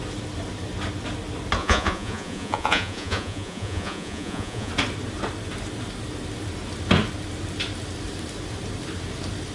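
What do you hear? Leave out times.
Chopped onions sizzling in a little oil in a non-stick wok, frying until brown. A spatula stirs them, scraping and knocking against the pan now and then.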